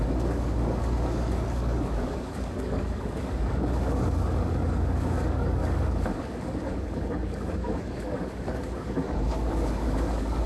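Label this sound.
wind, boat engine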